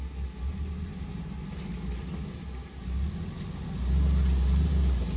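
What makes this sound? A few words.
jeep engine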